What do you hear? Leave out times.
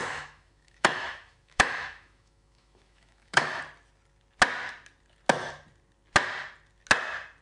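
A wooden mallet beating the head of a splitting axe down into a dry cherry log to split it.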